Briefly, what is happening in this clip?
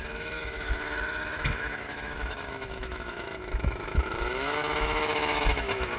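Snowmobile engine running steadily at cruising speed.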